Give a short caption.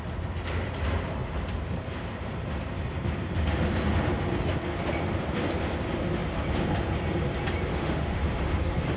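KiwiRail freight train passing close: wagons loaded with wheelsets and a container clatter over the rail joints over a steady low diesel rumble.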